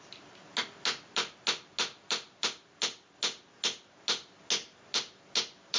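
Ball-peen hammer striking the end of a steel shaft in an Atlas lathe apron gear, about three even blows a second after a pause of under a second, driving the shaft out of the gear.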